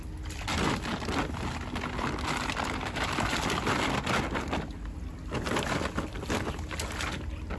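Stream water splashing and dripping as a wet cast net is pulled and worked in the shallows, in two long spells of crackly splashing over the steady flow of the stream.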